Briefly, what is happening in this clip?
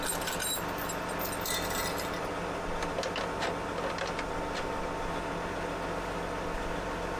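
A vehicle engine idling steadily.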